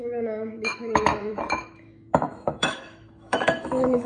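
Ceramic bowls clinking and knocking against each other and a stone countertop as they are set down: about half a dozen sharp clinks with brief ringing, starting about a second in.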